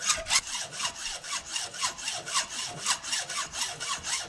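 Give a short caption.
Hand hacksaw cutting metal stock clamped in a bench vise, in quick regular strokes.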